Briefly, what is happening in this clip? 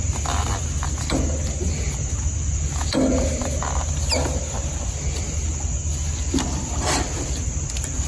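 Scattered metallic clicks and scrapes of needle-nose pliers working at the wire connectors melted onto an air-conditioner compressor's terminals.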